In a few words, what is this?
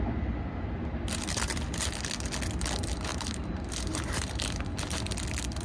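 plastic wrapper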